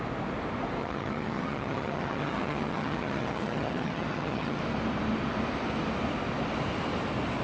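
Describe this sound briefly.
Electric multiple units running through a busy rail corridor.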